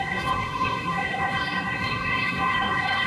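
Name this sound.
fire engine siren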